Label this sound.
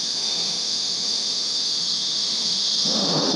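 insects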